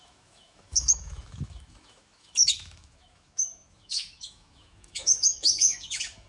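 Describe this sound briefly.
African lovebirds (Agapornis) calling.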